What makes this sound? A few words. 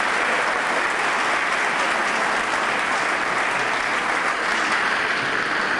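applause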